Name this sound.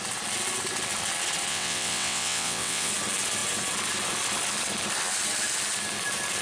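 motorcycle engine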